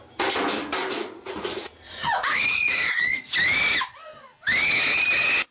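A young woman screaming in terror: a loud noisy burst, then three long high-pitched screams, the last the longest, cut off suddenly.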